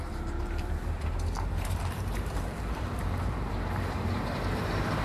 Soundscapes > Urban
Bus leaving 27
Where: Hervanta keskus What: Sound of a bus leaving bus stop Where: At a bus stop in the evening in a calm weather Method: Iphone 15 pro max voice recorder Purpose: Binary classification of sounds in an audio clip
traffic, bus, bus-stop